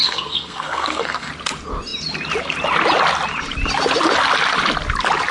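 Shallow river water splashing and trickling, with birds chirping. A single sharp click sounds about one and a half seconds in.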